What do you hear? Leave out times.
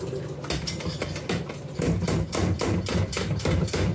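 Cooked macaroni and its water being poured from a stainless steel pot into a colander in the sink, a steady rush.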